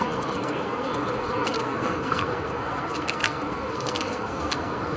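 Gym chalk being crumbled by gloved hands, giving scattered soft crunches and clicks, over a steady buzzing background noise.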